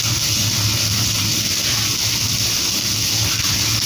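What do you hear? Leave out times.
Okra and chickpea-flour fritters sizzling in shallow oil in the cups of a cavity pan: a steady hiss with frequent small crackles.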